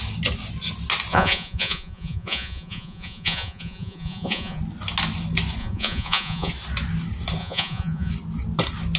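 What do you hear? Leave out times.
Hands kneading soft bread dough in a bowl: irregular slaps, squelches and clicks as the dough is pressed and folded, over a low steady hum.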